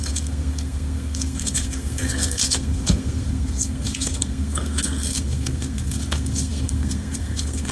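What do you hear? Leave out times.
Blister pack of an LR44 button-cell battery being peeled and picked open by hand: scattered small clicks and crinkles of plastic and card, over a faint steady hum.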